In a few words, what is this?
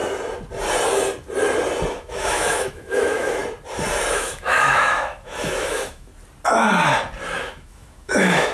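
breathing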